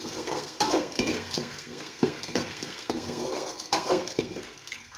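A metal ladle scraping and knocking irregularly against an aluminium kadai as peanuts, roasted gram, dried red chillies and garlic are stirred and sautéed in hot coconut oil, with a light sizzle underneath. The stirring fades near the end.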